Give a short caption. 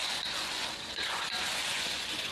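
Sauce sizzling in a hot wok while a wooden spatula stirs through the eggplant.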